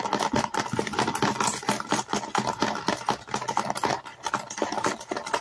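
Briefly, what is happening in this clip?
Water sloshing and swirling in a plastic gold pan, with rapid small clicks, as paydirt is panned. A long continuous spell of panning gives way to shorter bursts with brief pauses between them.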